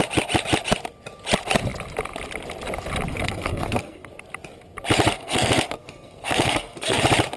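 Airsoft electric rifle (AEG), a KWA KM4, firing on full auto: a rapid rattle of shots in several bursts, a long one at the start, then a denser stretch, then three or four short bursts near the end.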